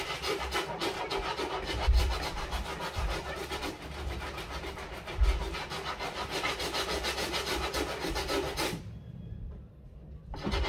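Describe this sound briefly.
Stiff-bristle brush scrubbing an adidas Yeezy Boost 350 Zebra sneaker in rapid back-and-forth strokes.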